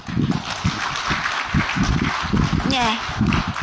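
Audience laughing and clapping for about three seconds, then a voice speaks briefly near the end.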